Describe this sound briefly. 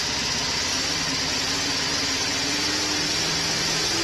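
Small stationary engine running steadily while it spins a rewound Fisher & Paykel Smart Drive washing-machine motor as a generator.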